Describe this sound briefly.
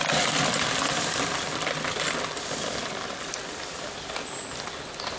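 Mountain bike passing close by on a loose gravel track: tyres crunching over stones, with scattered sharp clicks.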